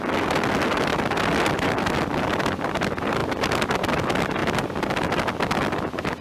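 Loud wind rushing and buffeting on the microphone, over a Suzuki 15 hp outboard running at speed.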